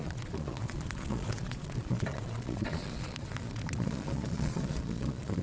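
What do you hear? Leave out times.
Summer toboggan sled running along its track.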